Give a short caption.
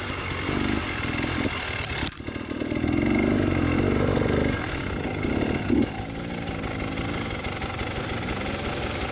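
Off-road dirt bike engine running while ridden over rough singletrack, revs rising and falling in repeated throttle bursts with lower-rev stretches between.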